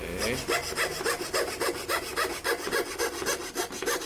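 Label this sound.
fret saw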